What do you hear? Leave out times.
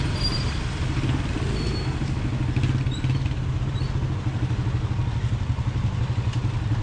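Street traffic.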